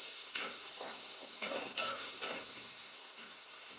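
Chopped onions sizzling in hot oil in a stone-coated pot while a wooden spoon stirs them, with several scraping strokes of the spoon in the first couple of seconds before the sizzle carries on steadily. The onions have just been salted and are frying toward golden brown.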